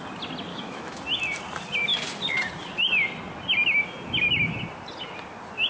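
Small birds chirping: about a dozen short, quick chirps that fall in pitch, irregularly spaced, over a steady background hiss of outdoor ambience.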